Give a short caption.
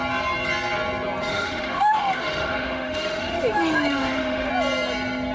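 Church bells ringing steadily while a small spitz-type dog howls along in short rising and falling yowls.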